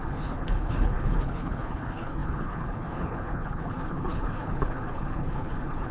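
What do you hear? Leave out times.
Steady road and engine noise inside a moving car's cabin at about 35 mph, with a muffled, unintelligible voice underneath.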